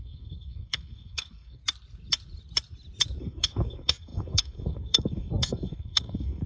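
A hammer driving a rod-holder stake into a gravel bank: about a dozen sharp, evenly paced strikes, roughly two a second, that stop about five and a half seconds in.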